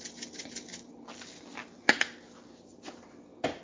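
Red pepper flakes shaken out of a spice shaker: a quick rattle of about seven shakes a second that stops about a second in, followed by two sharp clicks.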